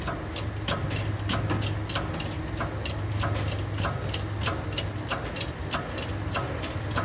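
A Mercedes-Benz truck's diesel engine idling with a steady low hum and a regular ticking about three times a second.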